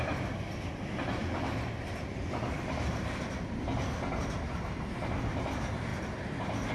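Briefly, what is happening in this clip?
Intermodal container freight train, headed by a Class 186 electric locomotive, passing close by: a loud, steady rumble of wheels on rails with a rhythmic clatter from the container wagons.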